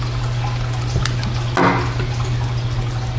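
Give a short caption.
Small metal clicks and taps of a precision screwdriver and tweezers against a steel watch case back and expansion band.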